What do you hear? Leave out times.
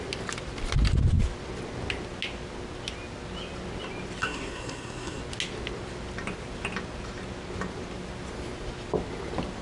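Scattered light clicks and rattles of a trailer wiring harness and its plastic retaining clips being handled and pushed into holes in a Jeep's steel frame.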